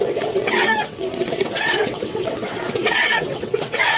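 Rusty steel ball bearings clinking against welded roller chain as they are set into place, a few sharp metal clicks, with chickens clucking in the background.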